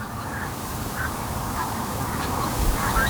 Soundscapes > Nature
Pint Footed Geese, sound collage
Stitched together from two short extracts of a longer recording. A little curlew makes an appearance towards the end. Pink footed geese at dusk roosting at Aberlady Bay. End of Storm Amy. Line Audio CM4s, ORTF. 5th October, 2025.
birds, coast, field-recording, geese